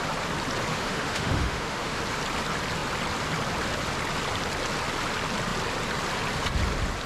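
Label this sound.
stream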